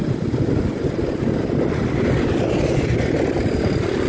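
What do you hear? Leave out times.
Outdoor vehicle rumble.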